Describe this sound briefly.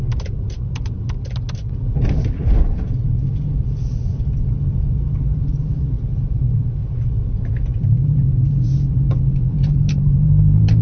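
Car driving, heard from inside the cabin: a steady low engine and road rumble whose pitch rises and falls with speed, with scattered sharp clicks and rattles.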